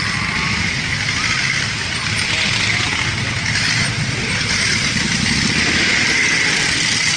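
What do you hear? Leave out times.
Motorcycles of a slow parade riding past one after another, engines running at low speed.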